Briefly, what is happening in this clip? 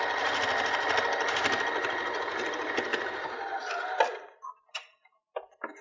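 Janome electric sewing machine top-stitching.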